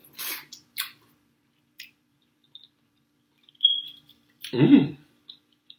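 Mouth sounds of a person eating mussels: a few short, sharp smacks and clicks in the first two seconds, then a brief hummed 'mm' about five seconds in, the loudest sound here.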